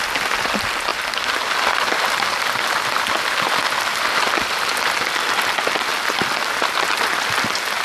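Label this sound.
rain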